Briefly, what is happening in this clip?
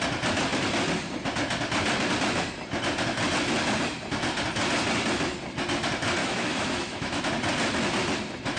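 Freight train of covered hopper cars rolling past, steel wheels clattering loudly on the rails.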